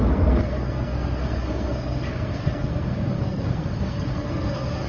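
Steady outdoor street ambience: a continuous hum of traffic and machinery with a faint steady tone in it. It drops a little after about half a second and cuts off suddenly near the end.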